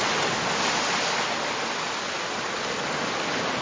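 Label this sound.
ocean waves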